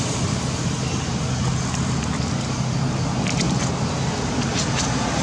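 Steady low engine rumble of motor vehicle traffic, with a few faint short high clicks about three and a half and five seconds in.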